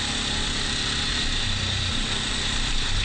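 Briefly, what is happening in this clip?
ATV engine running as the quad rides along, its low drone rising and falling with the throttle.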